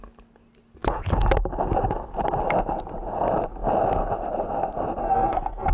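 Water rushing and gurgling around a submerged camera, with many sharp clicks and knocks. It starts loud about half a second in, after a few faint clicks.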